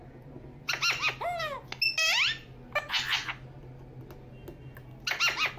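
Alexandrine parakeets giving four loud, shrill squawks a second or so apart. Some calls slide down in pitch at the end.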